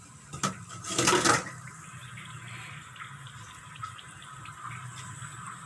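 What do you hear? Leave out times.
Pieces of kue bawang dough deep-frying in a pot of hot oil: a steady bubbling with faint scattered crackles.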